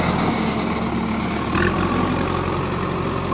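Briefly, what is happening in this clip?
JCB 3DX backhoe loader's diesel engine running steadily while the machine carries a loaded front bucket of soil.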